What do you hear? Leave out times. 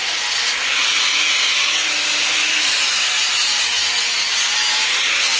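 Power flap sander abrading the surface of a green-wood chainsaw carving.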